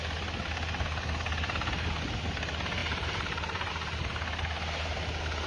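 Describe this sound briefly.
MH-60T Jayhawk helicopter hovering low, its main rotor chopping steadily with a deep thrum, slowly growing louder.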